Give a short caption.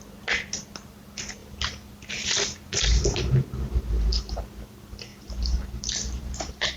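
A person eating fried chicken and rice by hand: faint, irregular chewing and crunching with small clicks, over a low steady hum.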